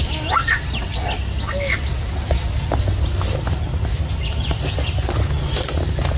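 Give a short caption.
Forest ambience: a steady high insect drone over a low rumble.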